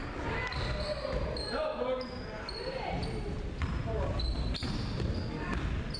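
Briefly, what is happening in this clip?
Basketball game on a hardwood gym floor: the ball bouncing on the boards and sneakers squeaking in many short high chirps, with voices of players and spectators, all echoing in the large hall.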